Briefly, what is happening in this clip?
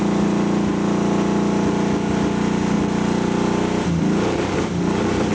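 Small button accordion being played.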